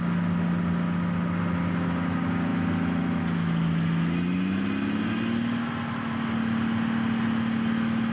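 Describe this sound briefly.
John Deere self-propelled forage harvester running while chopping maize, with a steady engine and chopper drone.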